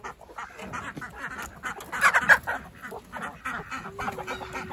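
Chickens calling, loudest for about half a second a little over two seconds in.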